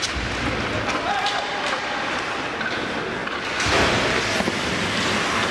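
Ice hockey game in a rink: skates scraping the ice and sharp clacks of sticks and puck over a busy hum of spectators' voices, with a louder rush of noise about three and a half seconds in.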